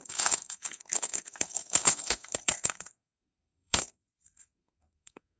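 A jumble of loose metal coins clinking and jingling as a hand stirs through a wooden box full of them, for about three seconds. Then a single clink about four seconds in as one coin is picked out, followed by a few faint ticks.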